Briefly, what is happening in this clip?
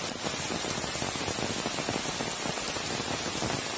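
Heavy tropical rain falling steadily, a dense, even hiss of countless drops.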